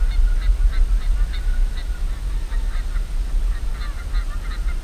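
A flock of geese honking, many short calls repeating several times a second and overlapping, over a steady low rumble.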